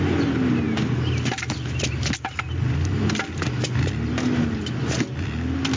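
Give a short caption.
A minivan's engine running as the van drives off: a low, steady hum with several short whines that rise and fall in pitch, and scattered knocks and clatters.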